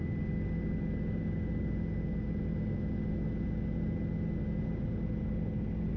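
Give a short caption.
Helicopter in flight: steady, loud rotor and engine noise, a heavy low drone with a thin high whine running above it.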